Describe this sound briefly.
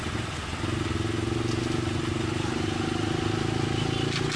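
Street traffic with vehicle engines running.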